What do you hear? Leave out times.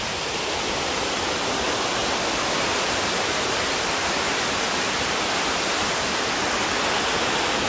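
Steady hiss with no clear events or tones.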